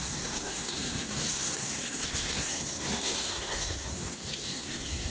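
Garden hose jet spraying water onto soil and plants: a steady hiss and splatter.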